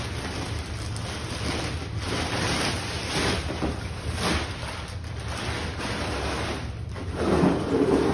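Clear plastic wrapping crinkling and rustling in uneven swells as it is pulled off a rolled-up inflatable paddle board, loudest near the end.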